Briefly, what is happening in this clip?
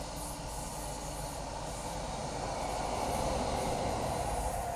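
Network Rail's New Measurement Train, a Class 43 HST, passing on the sea-wall line.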